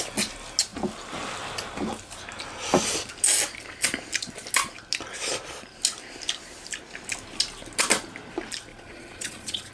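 Close-up wet eating sounds: irregular mouth clicks, lip smacks and chewing of rice and fish curry, with fingers squishing and mixing food on metal plates.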